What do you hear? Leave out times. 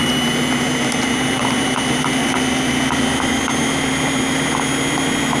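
A spoon clicks against a plastic cup while stirring a coffee mixture.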